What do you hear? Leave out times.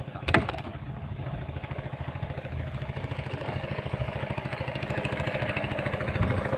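Small outboard motor on a wooden boat running steadily, growing louder as the boat comes closer.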